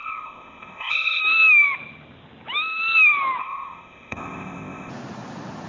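A grey kitten meowing, two high calls about two seconds apart, each rising then falling in pitch. About four seconds in, a click, then a steady hiss.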